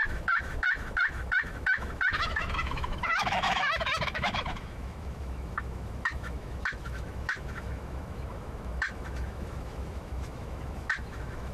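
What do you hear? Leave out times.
Wild turkeys calling.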